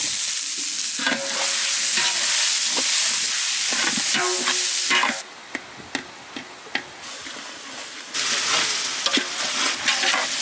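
Tomatoes, onions and herbs frying in oil in a large aluminium pot, sizzling steadily while a long metal ladle stirs and scrapes against the pot. About halfway through the sizzle drops back, leaving the ladle's scrapes and knocks, then it rises again near the end.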